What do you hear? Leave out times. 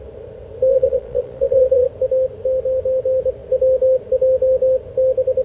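Morse code (CW) from an ICOM IC-746PRO HF transceiver tuned to 3.552 MHz in the 80-metre band: a single tone of about 550 Hz keyed on and off in dots and dashes over a narrow band of receiver hiss.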